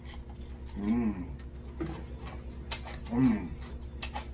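A person drinking cold water from a bottle, with two audible throaty swallows about two seconds apart, over a steady low hum and faint ticking.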